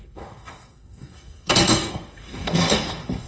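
A sharp metal clack about halfway in, then a lighter knock about a second later: a metal block being handled and set in place against the quarter midget's rear axle.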